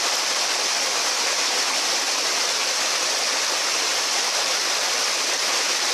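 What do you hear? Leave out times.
Small waterfall spilling down granite ledges into a pool: a steady, bright hiss of falling and splashing water that never changes.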